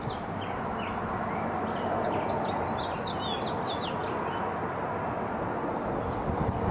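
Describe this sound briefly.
Small songbirds chirping, with quick high notes and a rapid trill.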